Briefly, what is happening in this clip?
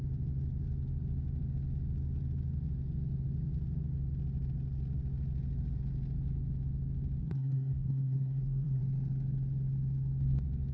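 Small two-blade helicopter's engine and rotor running with a loud, steady low hum.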